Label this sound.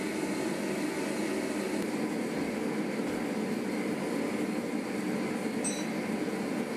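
gas forge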